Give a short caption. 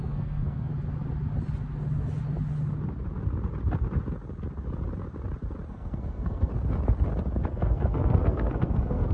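Moving car.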